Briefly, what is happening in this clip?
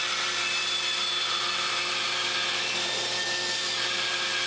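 Bandsaw cutting through a thick laminated wood propeller blank: a steady motor hum under the rasp of the blade in the wood.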